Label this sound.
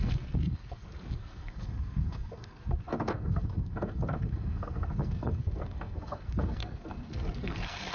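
wind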